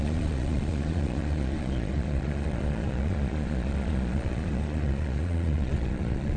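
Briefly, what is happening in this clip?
Car engine and tyre noise heard from inside the cabin while driving: a steady low rumble, with the engine's pitch shifting slightly as the car changes speed. A few brief knocks come through, about five in all.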